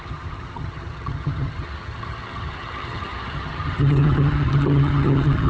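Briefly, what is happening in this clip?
Steady water and wind noise around a small plastic kayak at sea.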